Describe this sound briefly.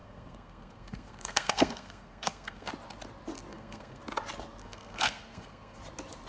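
A cardboard box being handled and opened by hand.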